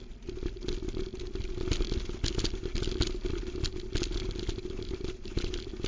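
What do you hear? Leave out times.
Mountain bike ridden over a bumpy dirt track, heard from a bike- or body-mounted action camera.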